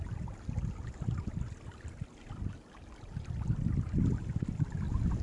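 Wind buffeting the microphone in irregular gusts, a low rumble that eases off briefly about two and a half seconds in.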